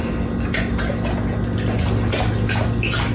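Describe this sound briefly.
Pit bull-type dog licking and chewing at a whole raw chicken: wet smacking and licking with many small clicks, a few of them sharper, over a steady low hum.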